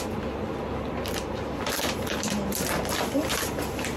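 Plastic vacuum storage bag crinkling as hands work its zip seal, with irregular crackles and clicks, the loudest about two seconds in.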